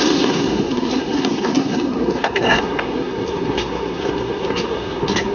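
Restaurant kitchen sounds: a steady background hum with scattered knocks and clatter, and a short ringing clink of dishware about two seconds in.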